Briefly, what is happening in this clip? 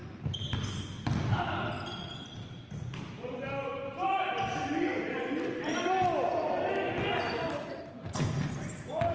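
Basketball bouncing repeatedly on a hardwood gym floor, mixed with players' shouts and calls, all echoing in a large gymnasium.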